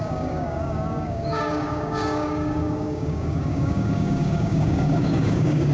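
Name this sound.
train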